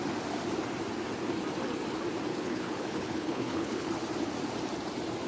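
Mountain stream rushing over rocks in a small cascade: a steady, even rush of water.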